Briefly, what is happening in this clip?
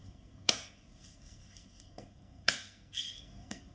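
Fibrous coconut husk being pried and ripped off by hand and with a kitchen knife: five sharp snaps of the fibres breaking.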